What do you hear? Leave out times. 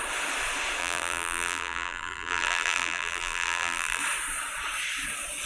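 Hot air rework station blowing a steady hiss of air onto a chip's reballing stencil, melting the solder paste into solder balls.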